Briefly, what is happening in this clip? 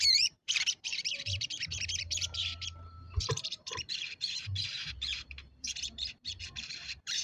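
Male olive-backed sunbird (sogon) singing.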